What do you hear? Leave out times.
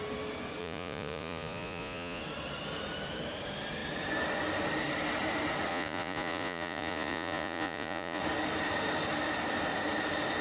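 F-16 fighter jet engines whining on the ramp.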